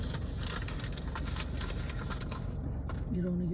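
Steady low car rumble with many small clicks and rattles. Near the end a person briefly hums a short steady note.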